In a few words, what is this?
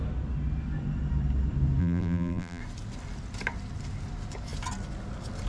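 vehicle engine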